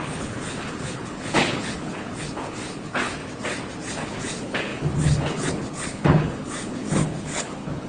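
Hair-cutting scissors snipping again and again through a thick ponytail, a long run of short, irregular snips that thins out near the end as the ponytail comes off.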